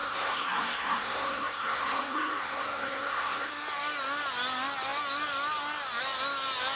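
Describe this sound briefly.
1/7-scale Kyosho Red Bull RB7 RC car making its F1-style engine sound. A steady high engine note dips in pitch and climbs back several times, like a racing engine blipped on and off the throttle.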